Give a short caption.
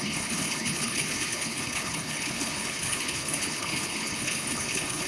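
Small balls in a water-filled volcano lamp tapping and clicking continuously against the base of the tank as they are pushed up and sink back, faint, with a steady low hum underneath.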